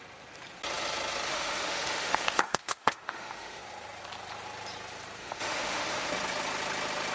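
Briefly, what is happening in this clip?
A car's engine idling as its tyre rolls onto plastic toy vehicles, with sharp cracks and crunches of the plastic breaking under the weight.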